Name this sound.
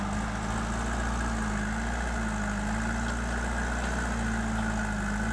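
backhoe loader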